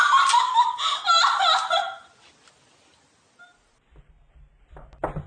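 A man laughing in short bursts for about two seconds, then quiet with a faint low rumble near the end.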